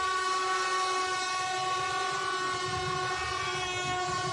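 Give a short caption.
Many horns sounding together in long, overlapping steady tones at several pitches, from a street crowd of celebrating motorbike riders, over the low running of many motorbike engines.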